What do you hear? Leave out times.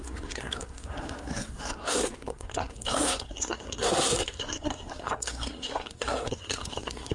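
Close-miked chewing of budaejjigae, with wet, chewy mouth sounds and bites of noodles, sausage and ham. Many short sharp smacks and clicks.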